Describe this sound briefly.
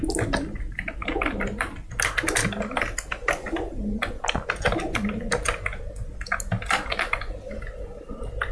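Typing on a computer keyboard.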